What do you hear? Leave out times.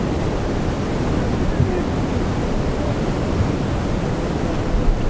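Steady rushing noise of wind and road over a motorcycle-mounted camera's microphone while riding slowly on a muddy dirt track.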